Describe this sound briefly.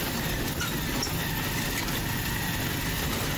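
Tricycle's motorcycle engine running steadily while riding over a dirt road, heard from inside the sidecar cab, with the low rumble of the ride.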